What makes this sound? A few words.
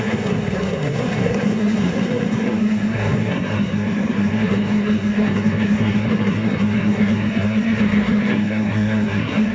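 drone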